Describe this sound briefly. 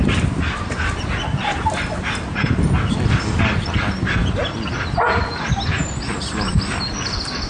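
A working spaniel whining and giving short yips and barks while it searches.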